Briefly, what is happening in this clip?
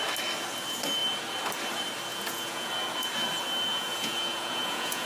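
Vacuum cleaner running steadily: a constant rushing hiss with a steady low hum and a thin high whine, with a few faint clicks.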